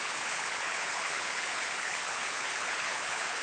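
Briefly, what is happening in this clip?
Large opera-house audience applauding steadily after a duet, a dense, even clapping that carries on throughout.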